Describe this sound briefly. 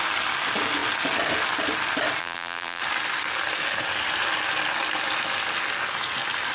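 Fresh gongura (roselle) leaves sizzling steadily in a tablespoon of hot oil in a stainless steel pan as they begin to wilt.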